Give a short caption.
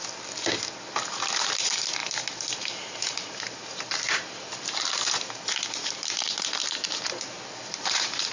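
Plastic packaging crinkling and rustling in irregular bursts as bagged accessories, a paper wrapper and a clear plastic tray are handled, with a few sharp clicks and knocks.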